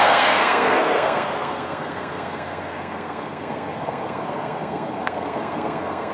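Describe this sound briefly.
A road vehicle passing on the highway.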